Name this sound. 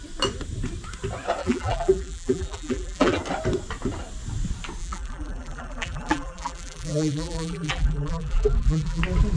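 stirring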